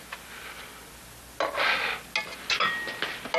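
Dishes and serving utensils clinking and scraping as food is dished up. Light ticks come first, then a scrape about halfway through, then several sharp clinks, a few of them ringing briefly.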